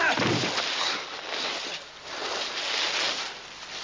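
Two men in a fistfight: a strained grunt at the start, then rough scuffling and struggling noise.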